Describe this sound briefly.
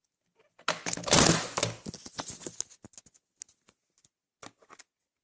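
A plastic VHS clamshell case and cassette being handled and opened: scattered clicks and knocks with short bursts of plastic crinkling.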